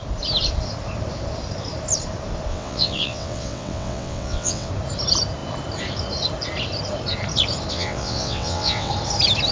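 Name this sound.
bird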